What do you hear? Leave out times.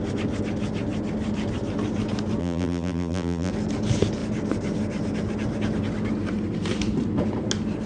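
A crayon scribbles rapidly back and forth on paper, shading a large area with a continuous scratchy rubbing. A steady low hum runs underneath.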